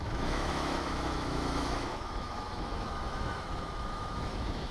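Motorcycle running on the road, its engine sound mixed with heavy wind rush on the microphone.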